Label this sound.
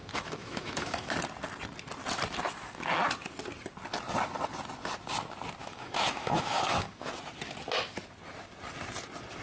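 pouring water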